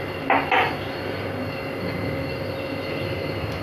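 Kitchen utensils being handled on a countertop: two light clinks about half a second in, a quarter-second apart, then low room tone.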